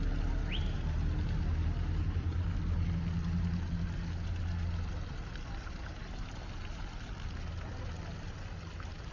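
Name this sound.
fountain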